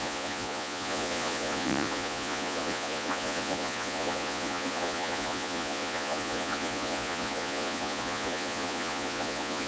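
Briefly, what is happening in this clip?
Small mountain stream running over mossy rocks, a steady rushing trickle of water.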